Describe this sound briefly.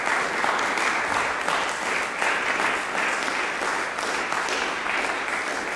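Audience applause in a hall.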